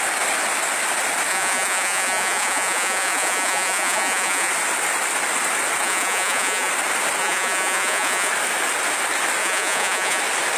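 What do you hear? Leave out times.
Fast-flowing floodwater running along a village road: a steady, unbroken rushing of water.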